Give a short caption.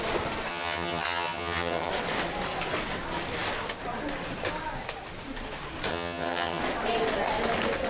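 Indistinct background chatter of several people in a busy room, with a few light knocks and clicks.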